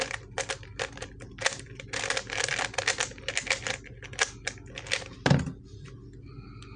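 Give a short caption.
ShengShou 3x3 speedcube being turned fast by hand during a timed solve: rapid plastic clicking and clacking of the layers, in bursts with short pauses between them. The cube is stiff and hard to turn.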